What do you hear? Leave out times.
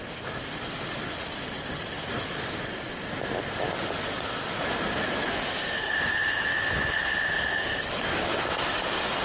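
Kawasaki Versys motorcycle riding along a road, heard from a camera on the bike.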